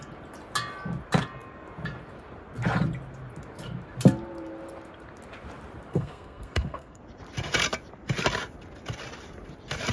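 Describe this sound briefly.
Water splashing and sloshing in a metal basin as raw chicken is washed by hand.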